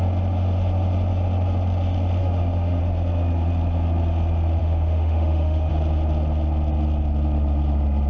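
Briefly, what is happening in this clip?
Motorcycle engine running steadily under way.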